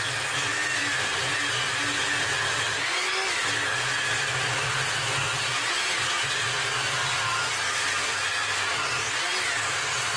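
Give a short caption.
Cheap table saw ripping black locust boards lengthwise. The motor and blade give a steady whine that sags and wavers as the hardwood is fed through.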